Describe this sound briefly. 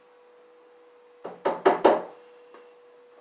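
Tool knocking at an electrical box on a wooden wall stud.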